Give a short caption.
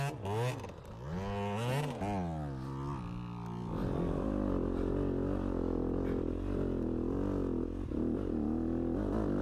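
Yamaha WR250F four-stroke enduro engine, heard from the bike itself.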